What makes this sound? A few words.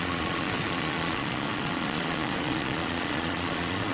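car engine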